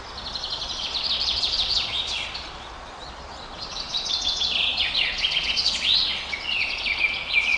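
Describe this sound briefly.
A run of separate animal sounds with abrupt cuts between them: high chirping, a drawn-out pitched animal call.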